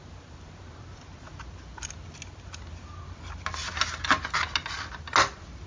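Clear plastic audio cassette handled and turned over in the fingers: a few light clicks, a short stretch of plastic rustling and clatter, then one sharp click near the end, the loudest of them.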